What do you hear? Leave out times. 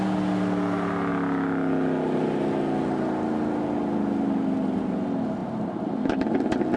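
2005 Pontiac GTO's LS2 V8 with an H-pipe and deleted mufflers, heard inside the cabin, running loud with its engine note slowly falling in pitch.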